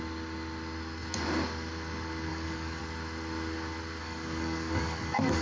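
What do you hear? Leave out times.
Steady hum with several steady tones, under a few sharp mouse clicks.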